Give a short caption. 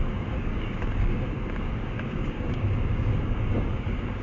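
Road noise of a car heard from inside its cabin while driving.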